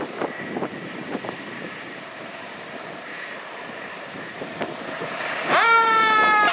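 Fire truck approaching with wind buffeting the microphone. About five seconds in, its siren winds up sharply and is loudest for about a second, then its pitch slowly falls.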